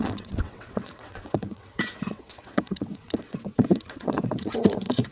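Footsteps and small knocks: irregular taps and clicks at an uneven pace, with a brief scrape about two seconds in.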